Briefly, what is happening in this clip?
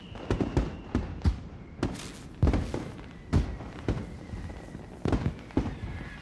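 Fireworks display: aerial shells going off in rapid, irregular bangs.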